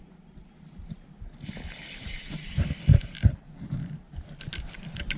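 Light splashing and rustling as a hooked largemouth bass is played in to the bank on a spinning rod, with a few knocks and clicks from the rod and reel about two and a half seconds in.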